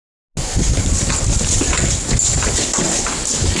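Handling noise from a body-worn lapel camera as the wearer moves: clothing rubbing on the microphone with a low rumble and irregular knocks and thumps. It starts abruptly about half a second in, after dead silence.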